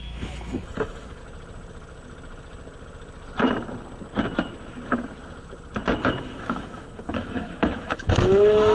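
A snowboard clacking and knocking on hard snow and a metal stair handrail, a string of sharp separate hits with the loudest, a heavy thump, near the end. Voices start whooping just after it.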